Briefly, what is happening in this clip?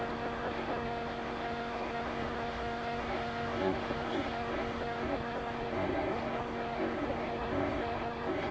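Chicago Central & Pacific diesel locomotive running close by with a loud, steady sound while it is being fueled from a tank truck.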